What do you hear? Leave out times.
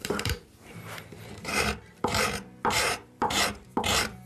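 Flat metal file rasping across the edge of a wooden vise jaw.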